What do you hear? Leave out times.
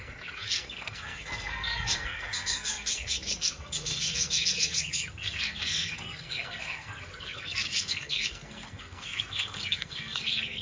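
Birds chirping and twittering continuously, many quick calls overlapping.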